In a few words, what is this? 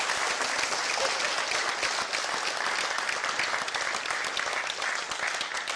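audience applause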